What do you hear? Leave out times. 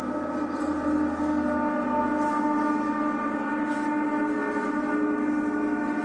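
Large hanging gongs played with mallets, ringing together in a dense, sustained wash of overlapping tones that shift slowly as the player moves from one gong to another.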